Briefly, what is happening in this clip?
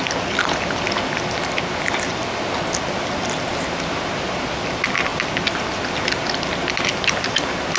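Ragdoll cat crunching dry kibble from a stainless steel bowl: irregular crisp crunches and clicks.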